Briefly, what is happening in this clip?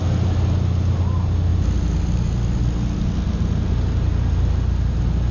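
Steady, loud drone of a Douglas C-47's twin radial piston engines in flight, heard inside the cabin with the jump door open so the slipstream rushes through.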